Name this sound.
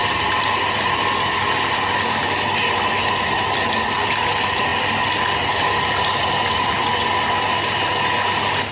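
water tap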